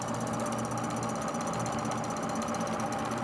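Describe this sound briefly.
Ono Food Machinery OFM-1007 white-leek slicer running on a test run: its electric motor drives the rows of circular slicing blades with a steady, loud mechanical hum.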